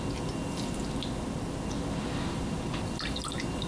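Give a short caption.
Sauce ingredients being added to a nonstick pan: a few faint, sharp clicks and drips over low room noise.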